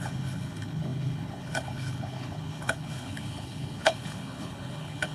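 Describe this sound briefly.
Kitchen knife slicing small red chillies on a wooden chopping board.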